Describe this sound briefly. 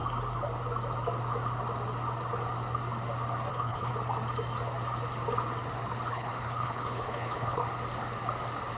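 Crickets chirping in a steady, fast continuous trill, over a low steady hum. The sound fades in just as it begins.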